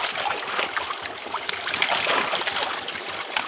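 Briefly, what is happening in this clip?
Water splashing and churning steadily as crowded tilapia thrash in shallow pond water while being scooped with a hand net.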